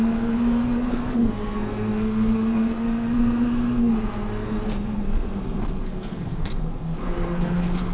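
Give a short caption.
Renault Clio RS rally car's four-cylinder engine at full racing effort, heard from inside the cabin.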